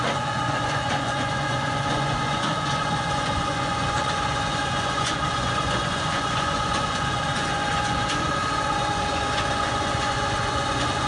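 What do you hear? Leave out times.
Valentini Attila 2000 N stone crusher, driven by a tractor, working stony ground: a steady mechanical drone with whining tones and occasional sharp knocks.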